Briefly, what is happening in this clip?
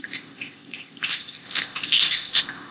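Two young kittens crunching dry kibble from ceramic bowls: fast, irregular crisp crunching and clicking.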